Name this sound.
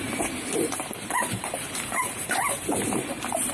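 puppy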